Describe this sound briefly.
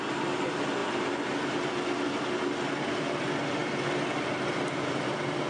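Metal lathe running steadily, a constant machine hum with a few held tones and no change in level.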